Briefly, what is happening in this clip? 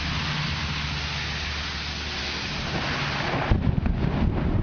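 Thunder rolling as a long, low rumble over the steady hiss of rain.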